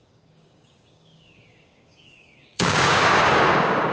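A single shotgun blast about three seconds in, fired at a wild turkey gobbler, with a long rumble that fades slowly through the woods. Before it, only faint bird chirps.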